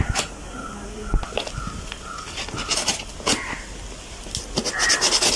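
A knife cutting and scraping through packing tape and plastic wrap on a cardboard box: scattered clicks and scratches, with a quick run of scratchy strokes near the end.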